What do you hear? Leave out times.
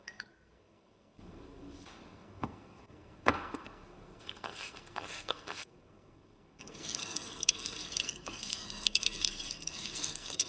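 Straight razor blade being honed on a flat sharpening hone.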